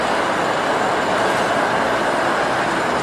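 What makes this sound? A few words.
streetcar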